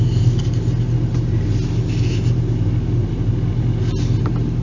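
Steady low background hum, with faint rustling of yarn on the crochet hook near the start and again about two seconds in.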